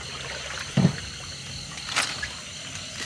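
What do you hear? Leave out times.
Water trickling and dripping.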